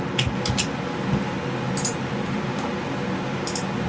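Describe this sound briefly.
About a dozen faint, irregular clicks of a computer mouse (Logitech MX Master 2S) as the software is operated, over a low steady room hum.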